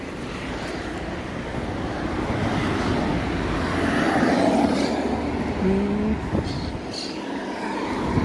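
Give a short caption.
A road vehicle passing on the street.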